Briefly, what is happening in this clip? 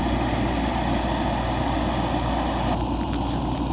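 Backpacking canister gas stove burning at full flame under a pot, a loud steady hiss with a low hum.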